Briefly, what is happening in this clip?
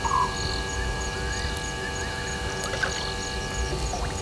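Night-time bush ambience.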